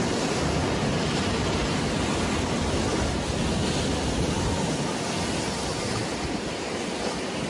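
Choppy sea surf breaking and churning against rocks along the shore: a steady, dense rushing of waves that swells slightly and then eases a little.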